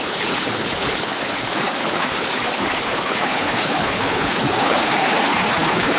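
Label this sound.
waterfall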